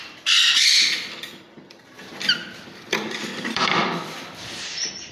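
Pet parrots giving harsh squawks, a loud one about half a second in and another about three seconds in, with short chirps between. A few sharp wooden knocks from the wooden nest box being handled.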